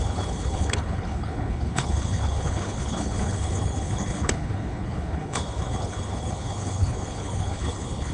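Steady hiss of propane flowing through a replacement generator regulator and hose with the engine not running: the regulator lets fuel pass constantly, a leak.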